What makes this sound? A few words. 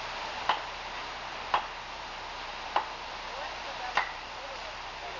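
wood chopping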